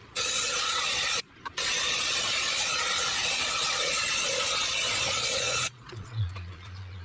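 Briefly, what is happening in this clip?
Powder coating spray gun blowing powder with compressed air, a steady hiss in long trigger bursts broken by a dozen or so short pauses.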